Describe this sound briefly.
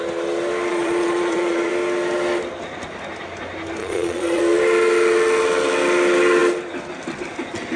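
Sound decoder of a large-scale (G scale) model steam locomotive.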